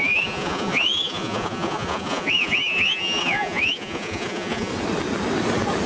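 Lahar, a grey volcanic mudflow of water and debris, rushing down a channel with a steady, dense rushing noise. High whistle-like glides rise and fall over it about half a second in and again around two and a half to three and a half seconds in.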